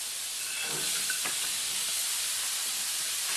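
Steady sizzle of mushrooms, corn and frozen carrots frying in an oiled skillet over a gas flame, with a couple of light knocks from the carrots being tipped in and stirred.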